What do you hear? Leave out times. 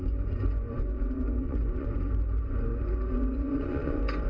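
Mitsubishi Lancer Evolution X race car's turbocharged 2.0-litre four-cylinder engine, heard from inside the stripped cabin.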